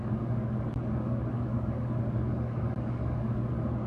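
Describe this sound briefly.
Steady low machine hum with a faint hiss.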